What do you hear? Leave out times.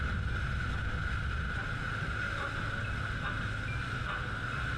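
Rigid inflatable speedboat under way at speed: a steady engine rumble mixed with the rush of water along the hull.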